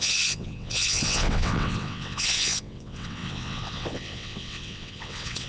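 Spinning reel's drag buzzing as fishing line is pulled off the spool by hand, in three pulls: a short one, a longer one and another short one.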